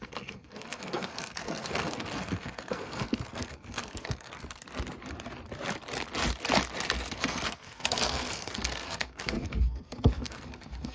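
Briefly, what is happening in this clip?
Cardboard box of a Lego Technic set being torn open at its perforated tab and handled, with the sealed plastic bags of parts inside crinkling as they are moved. Continuous rustling and crackling with a few sharper knocks.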